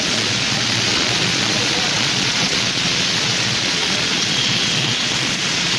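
Rain falling steadily and loudly on a wet paved road, a continuous even hiss.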